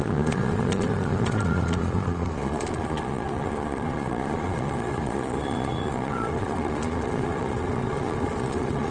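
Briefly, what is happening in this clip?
Detroit Diesel Series 60 engine of a 2002 MCI D4000 coach, heard from inside the moving bus, its note shifting in pitch.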